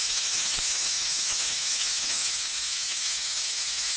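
Flour-dusted carp steaks frying in hot oil in a pan: a steady sizzling hiss with a few faint pops.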